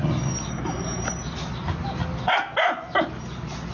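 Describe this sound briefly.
Dogs barking in short volleys of several quick barks each.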